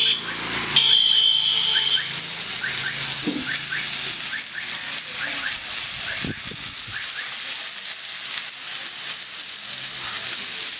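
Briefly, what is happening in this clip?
Fish frying in hot oil: a steady sizzle.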